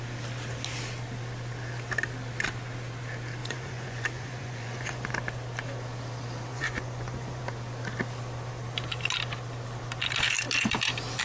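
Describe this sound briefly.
Small plastic toy locomotives being handled: a few scattered light clicks.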